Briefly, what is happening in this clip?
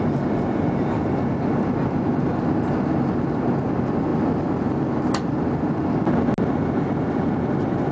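Cabin noise of a Boeing 737 airliner in cruise flight: the steady, even rush of the jet engines and airflow heard from a window seat.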